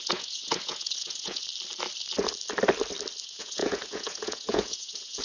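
Underwater crackling: dense, irregular clicks over a steady high hiss, with a few louder clusters of knocks about halfway through and near the end.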